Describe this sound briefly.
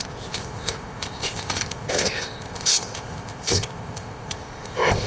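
Car engine running low at the kerb, with a string of light clicks over it. Three short, sharp hissing bursts stand out.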